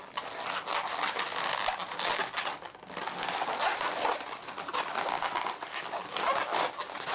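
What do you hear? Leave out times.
Latex modelling balloons squeaking and rubbing against each other as they are squeezed and twisted by hand. A continuous run of short squeaks and scrapes as air is pressed out of the small white eye bubbles so that they stay underinflated.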